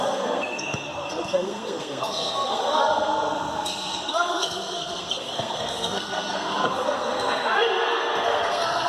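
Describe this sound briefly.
A futsal ball being kicked and bouncing on a hard indoor court, over players' shouts echoing in the gymnasium.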